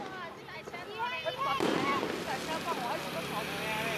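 An aerial firework shell bursting with a single sharp bang about two seconds in, over people chattering nearby.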